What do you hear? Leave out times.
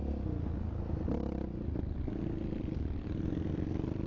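Yamaha Raptor 700R quad's single-cylinder engine running under throttle, its note holding, dropping and climbing again as the rider speeds up and eases off. Wind rushes on the microphone throughout.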